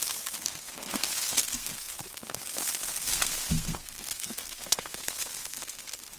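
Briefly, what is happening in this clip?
Hands scraping and picking at a crumbly, mossy rock face.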